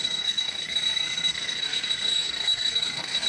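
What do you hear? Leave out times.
Alarm clock ringing steadily at a high pitch.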